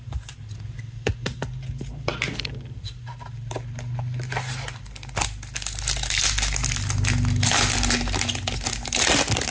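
A foil trading-card pack wrapper, a 2024 Donruss Elite hobby pack, is crinkled and torn open in the second half, loudest near the end. Before that come a few light clicks and taps from handling cards in a plastic holder.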